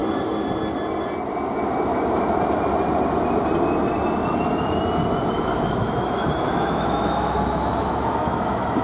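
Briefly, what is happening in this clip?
Train pulling away.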